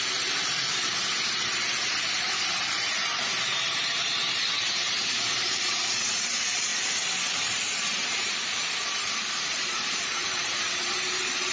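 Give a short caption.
DAFON bridge saw's large diamond blade cutting through a granite slab, a steady grinding rush of blade on stone.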